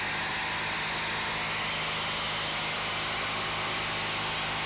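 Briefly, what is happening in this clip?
Garden tractor engine running steadily under load while driving a rear-mounted tiller through the soil.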